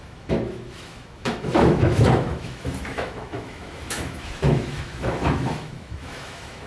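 Knocks and clunks of laundry being handled at a washer and dryer: a dryer's lint screen and the appliance doors and lid knocked about. A run of separate clunks, the loudest cluster about two seconds in, and a sharp click about four seconds in.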